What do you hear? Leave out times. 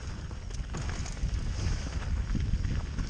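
Mountain bike riding down a rocky dirt singletrack: tyres crunching and knocking over loose stones and the bike rattling, over a steady low rumble.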